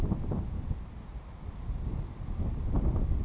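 Wind buffeting the microphone in uneven gusts, a low rumbling noise that swells shortly after the start and again near the end.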